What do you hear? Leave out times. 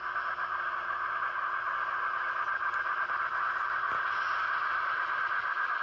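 N-scale model steam locomotive and its hopper cars running past at close range.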